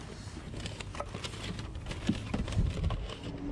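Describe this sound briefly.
Plastic toys knocking and rattling against each other and the sides of a plastic storage tote as they are packed and shifted by hand, with paper wrapping crinkling.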